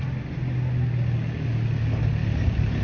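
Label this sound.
vehicle engine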